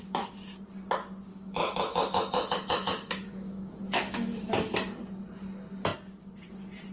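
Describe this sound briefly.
Utensils clinking and knocking against a mixing bowl as flour is added to batter.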